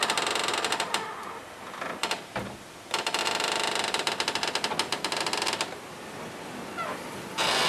Delpinova ulica, Nova Gorica - door